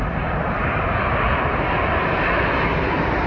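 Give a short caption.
British Airways Airbus A380 on final approach.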